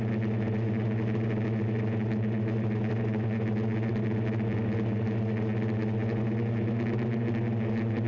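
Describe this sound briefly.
Hexacopter's six brushless motors (Turnigy NTM 750Kv) spinning 10-inch propellers, heard from the craft's onboard camera as a loud, steady drone of several stacked pitches that waver slightly as the throttle changes.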